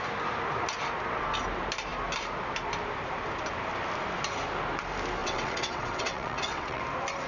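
Stainless steel spatulas clinking and scraping on a flat-top steel griddle, with frequent sharp metallic taps over a steady sizzling hiss from a cabbage-and-egg patty cooking.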